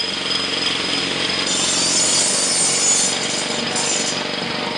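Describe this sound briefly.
Dense, steady intro sound.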